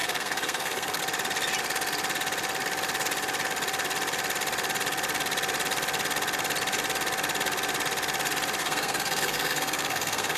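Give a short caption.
Super 8 film projector running steadily: a continuous mechanical whir with a constant high whine.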